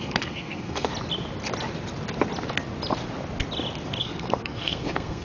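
Hard-soled footsteps clicking irregularly on stone paving as several people walk, with a bird chirping in short repeated calls from about a second in.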